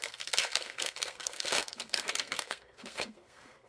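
A 2020 Topps Gypsy Queen baseball card pack's wrapper being torn open and crinkled by hand: dense crackling for about three seconds, then a single short tap.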